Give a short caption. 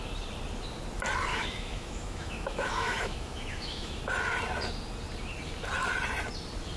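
Chef's knife slicing raw chicken breast on a stone worktop.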